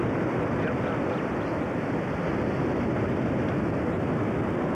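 Steady rushing outdoor noise, even throughout with no distinct events, like wind or surf heard through a camcorder microphone.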